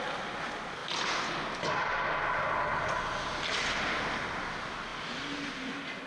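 Echoing ice-rink sound of a hockey game: several sharp knocks ring through the arena, the loudest about one and a half seconds in, over a steady hiss of skates on ice.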